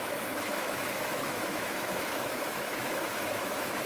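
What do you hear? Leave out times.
Creek water rushing and splashing over rocks in small cascades, a steady, unbroken rush.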